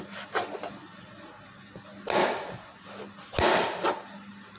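Kitchen knife cutting through a raw carrot onto a chopping board as the carrot is trimmed square: a few light cuts, then two louder chops with a short scraping tail about a second apart, and a couple of lighter taps near the end.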